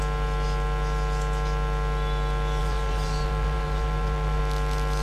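Steady electrical mains hum, a low buzz with a row of higher steady tones above it. Faint light squeaks of a marker writing on a whiteboard come through now and then.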